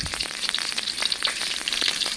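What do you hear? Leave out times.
Hard-boiled eggs deep-frying in hot oil in an iron karahi: a steady sizzle thick with small crackling pops.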